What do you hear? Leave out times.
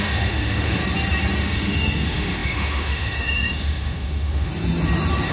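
Freight train cars rolling past close by.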